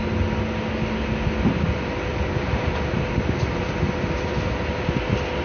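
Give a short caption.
Electric bus heard from inside the cabin: a steady whine from the electric motor held at one pitch over a low rumble from the bus.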